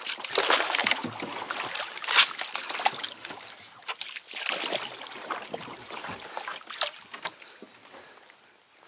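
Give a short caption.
Water sloshing and splashing around a small boat being worked through snags, in irregular bursts with scattered clicks and knocks.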